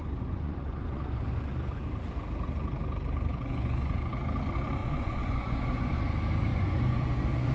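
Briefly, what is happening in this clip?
Heavy bus engines and road traffic.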